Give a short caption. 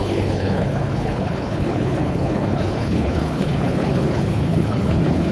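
Busy city-street traffic passing close by: a continuous stream of small motor scooters and cars, with engine hum and tyre noise and no break.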